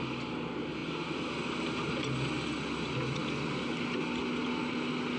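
Excavator's diesel engine running steadily as the trapezoid ditching bucket works the ditch, with a few short knocks, the loudest about one and a half seconds in.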